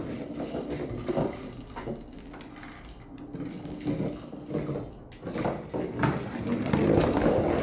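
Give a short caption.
Hard plastic IQ Treat Ball treat-dispensing toy rolling and knocking across a hard floor as a dog pushes it with its nose.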